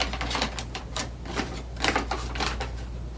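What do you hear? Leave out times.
Paper and pencil being handled.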